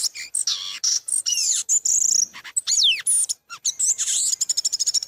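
Varied bird calls in quick succession: high chirps and whistles, a steeply falling whistle about two and a half seconds in, and a fast trill of rapid repeated notes near the end.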